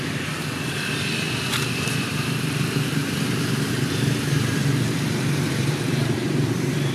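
Steady low rumble of an engine running nearby, with a brief click about one and a half seconds in.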